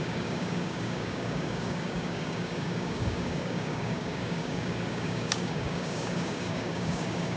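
Steady low room hum and hiss, with a faint tick about five and a half seconds in as the slim DVD drive's casing is handled.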